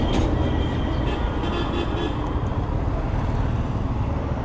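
Suzuki Hayabusa idling at a standstill with a steady low rumble, while road traffic, including a truck and motorcycles, passes by.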